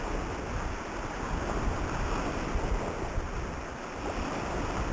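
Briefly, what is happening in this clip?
Wind buffeting the microphone over the steady rush of choppy sea water along a ferry's side, with a few brief, sharper gusts.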